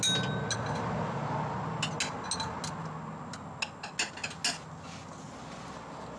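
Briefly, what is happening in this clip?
Wrench and bolts clinking and ticking against the steel of a motor mount bracket as it is fitted into the engine bay, in irregular sharp metallic clicks, a few ringing briefly.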